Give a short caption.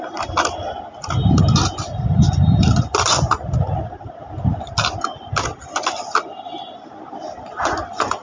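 Plastic set squares, a protractor and other instruments clicking and clattering against a metal tin geometry box as they are packed in and handled, with a steady faint hum beneath.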